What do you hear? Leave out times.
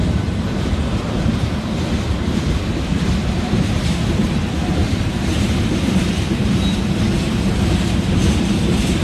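Freight cars of a slow-moving BNSF manifest train rolling past with a steady rumble.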